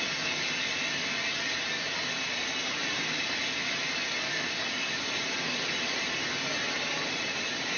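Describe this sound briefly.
Automatic tank polishing machine's abrasive head grinding a rotating stainless steel tank: a steady, even hiss with a faint whine in it.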